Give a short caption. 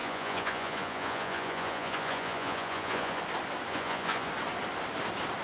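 Steady hiss, with occasional sharp clicks from a socket ratchet turning a bolt on a steel plate.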